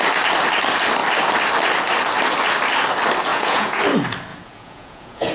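Audience applauding, the clapping dying away about four seconds in, followed by a short noise near the end.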